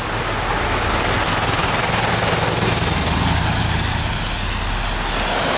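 A pickup pilot truck driving past close by: engine hum and tyre noise swell to a peak about halfway through, then fade as it moves off, with a second vehicle coming past near the end.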